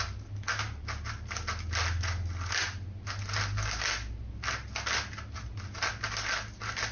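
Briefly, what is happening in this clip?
Magnetic Tornado V2 3x3 speedcube being turned fast by hand.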